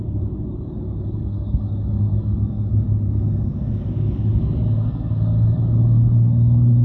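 A loaded Mitsubishi truck's diesel engine labouring up a steep climb, its low drone growing louder and steadier over the last few seconds as it nears. Lighter car and van engines pass in front of it.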